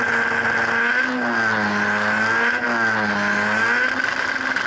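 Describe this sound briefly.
Drag-racing car's engine heard from on board: revved in repeated rising-and-falling swells.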